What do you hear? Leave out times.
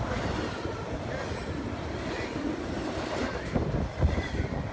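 Norfolk Southern double-stack intermodal freight train rolling past close by: a loud, steady rumble of steel wheels on rail, with clickety-clack over the rail joints.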